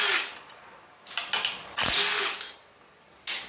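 Cordless impact wrench undoing the bolts of a scooter's CVT variator cover, in three short bursts, each with a motor whine that speeds up and winds down.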